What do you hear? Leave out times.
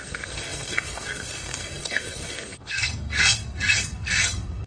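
Rambutan seeds stirred with chopsticks in a steel wok, rattling and ticking against the metal.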